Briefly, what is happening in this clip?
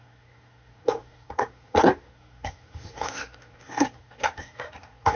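Cardboard model-kit box being handled and opened: scattered taps, scrapes and tearing of card with short pauses between them.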